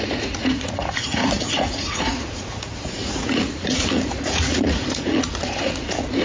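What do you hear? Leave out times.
Powdery white ice being chewed close to the mouth: a dense, irregular run of crisp crunches.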